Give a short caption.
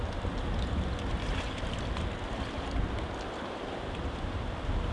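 Sea water washing and sloshing against concrete steps.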